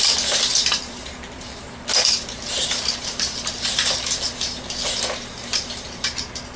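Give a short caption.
Small servo-driven humanoid robot moving on a hard floor: bursts of servo whirring and plastic clatter as its legs and arms move.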